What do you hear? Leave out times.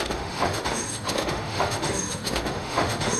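Multi-station wire-bending machine running.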